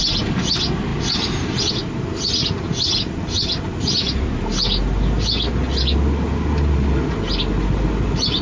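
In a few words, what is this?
bird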